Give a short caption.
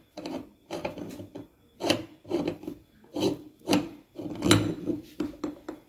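Threaded metal lid of a cylindrical canister being unscrewed in short twists.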